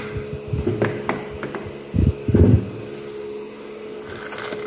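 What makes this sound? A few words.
plastic bag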